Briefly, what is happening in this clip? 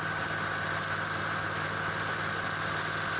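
A steady low hum with a faint high tone above it, unchanging throughout.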